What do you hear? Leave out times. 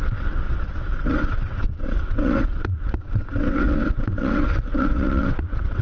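Dirt bike engine revving up and down as the bike is ridden, heard close up from a camera mounted on the bike, with scattered sharp knocks.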